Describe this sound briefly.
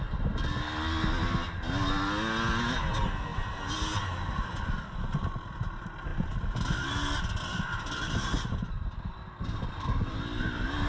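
1983 Yamaha IT 250's two-stroke single-cylinder engine under hard riding, its pitch repeatedly rising and falling as the throttle is worked and gears change. Occasional sharp knocks from the bike come through.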